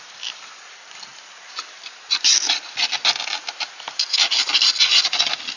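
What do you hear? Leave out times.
Kittens scuffling and play-fighting in a cardboard box, their claws scratching and scraping on the cardboard and blanket in irregular bursts.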